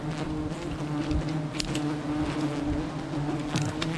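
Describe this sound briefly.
A swarm of giant honeybees buzzing, a steady low hum as they are smoked off their open comb, with scattered crackles of twigs and leaves.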